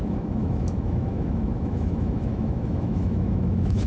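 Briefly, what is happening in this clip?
V8 engine and road noise of a 2004 Chevy Avalanche Z71 heard from inside the cab while driving.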